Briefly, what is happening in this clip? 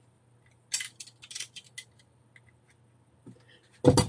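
Irregular clinks and rattles of pliers and small metal and plastic RC-car parts being handled and set down on a workbench while the rear suspension is taken apart. They come in short scattered clusters with quiet gaps.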